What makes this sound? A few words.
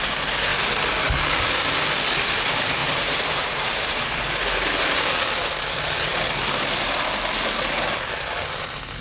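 falling rice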